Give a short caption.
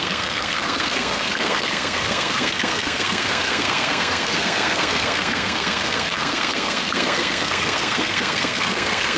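Tiered fountain splashing, water spraying and falling into its basins in a steady rush.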